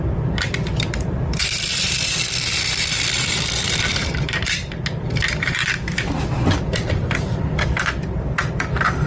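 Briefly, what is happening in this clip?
Diecast metal model cars being handled: many small clicks and taps of metal and plastic parts, such as doors, spoiler and bonnet being worked.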